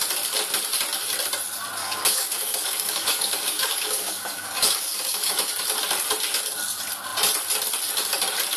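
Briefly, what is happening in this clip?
Office shredder crunching through items fed in one after another, over a steady motor hum.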